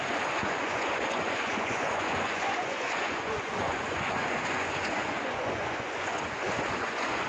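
Steady sloshing and splashing of shallow muddy pond water as several people wade through it and press bamboo cone fish traps into it.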